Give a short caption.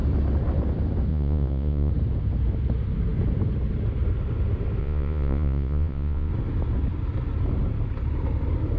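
A road vehicle under way, heard from on board.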